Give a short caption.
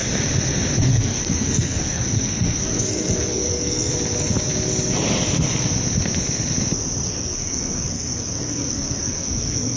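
Insects, crickets by the sound of it, keep up a steady high-pitched drone.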